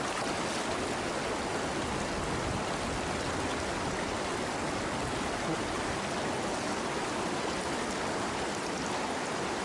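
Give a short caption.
Shallow mountain stream running fast over rocks and boulders: a steady rush of water.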